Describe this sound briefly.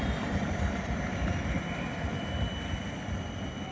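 Yellow low-floor electric tram rolling past on its track and moving away, its running noise slowly fading.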